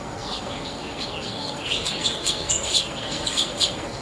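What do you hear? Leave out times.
Small backyard songbirds chirping.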